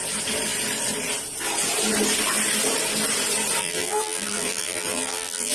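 Water from a tap pouring into a bucket: a steady splashing rush that gets louder about two seconds in.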